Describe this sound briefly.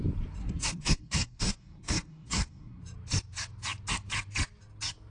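Compressed-air blow gun fired in about fifteen short hissing puffs, blowing off engine parts, over a low steady shop hum.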